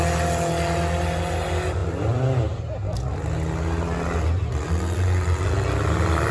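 Demolition derby cars' engines running loud and revving, their pitch climbing in the first couple of seconds and again near the end.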